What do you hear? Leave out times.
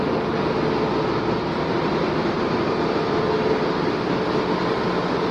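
Loud, steady din of a bulk carrier's engine-room machinery running, a constant drone with a couple of held hums and no let-up.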